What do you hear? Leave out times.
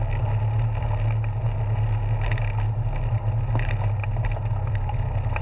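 Steady low rumble of wind and vibration picked up by a handlebar-mounted GoPro as a bicycle rolls along, with scattered clicks and rattles from bumps. The ride starts across a wooden boardwalk and goes on along a paved path.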